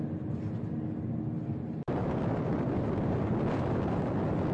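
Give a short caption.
Moving train heard from the open door of a passenger coach: a steady rumble of wheels on track, with a faint hum and a few sharp clicks over the points.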